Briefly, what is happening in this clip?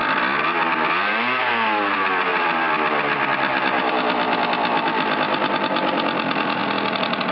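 Yamaha Aerox 50cc two-stroke scooter engine running steadily.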